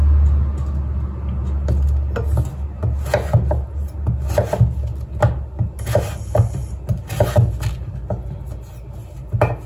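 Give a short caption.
Chef's knife chopping a zucchini on a wooden cutting board.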